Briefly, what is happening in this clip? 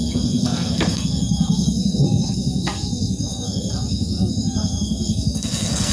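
Night insects chirping in a steady, high-pitched, pulsing chorus.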